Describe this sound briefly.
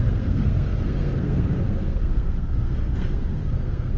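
City street ambience.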